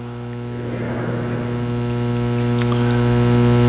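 Steady electrical mains hum with a buzzy stack of overtones, gradually growing louder.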